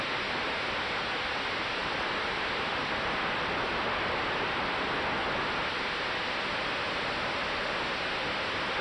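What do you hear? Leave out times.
Loud, steady rush of wind and propeller noise from a camera riding on an electric RC model warbird in flight, an E-Flite F4U Corsair 1.2 with a brushless motor, with a faint steady tone underneath.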